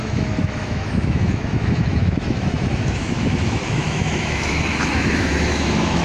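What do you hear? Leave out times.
Busy night-time street ambience: road traffic and people talking, over a steady low rumble.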